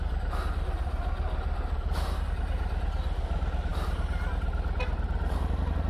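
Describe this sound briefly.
Yamaha MT-01's 1670cc V-twin engine running as the bike rides off slowly in low gear, with a deep, steady, pulsing beat.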